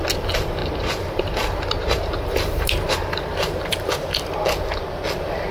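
Close-up eating of red-fleshed dragon fruit: biting and chewing the soft fruit, making a quick, irregular series of small wet mouth clicks, with a sharper one about two and a half seconds in.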